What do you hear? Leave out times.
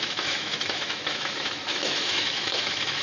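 A pot of vegetable broth simmering with a steady hiss, with about half a dozen sharp clicks and light knocks as wedges of pumpkin are set into it.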